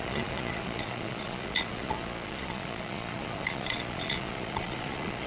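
Half a dozen faint, sharp clicks of glass seed beads knocking together as the beaded thread is pulled tight, over a low steady hum.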